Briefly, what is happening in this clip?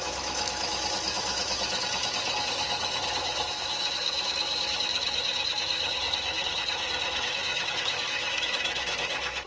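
Bowl gouge cutting the inside of a wooden bowl spinning on a Powermatic lathe: a steady, rhythmic scraping hiss of the cut.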